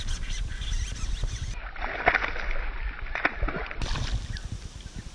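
A hooked fish splashing and thrashing at the water's surface while being fought from a kayak, in irregular bursts that are busiest in the middle, over a steady low rumble of wind or handling noise on the camera.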